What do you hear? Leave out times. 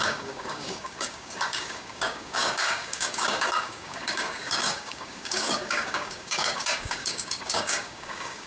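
Crampons and climbing hardware clinking and scraping on the rungs of an aluminium ladder as a climber steps up it.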